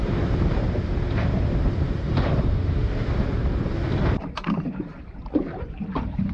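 Small boat running over open sea: loud, steady wind buffeting and water-rush noise with the motor underneath. About halfway through it cuts off suddenly to a quieter background with a few sharp clicks and knocks as longline is paid out from a hand reel.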